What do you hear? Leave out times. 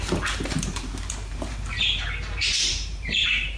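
A dachshund sniffing and snuffling close to the floor in short bursts.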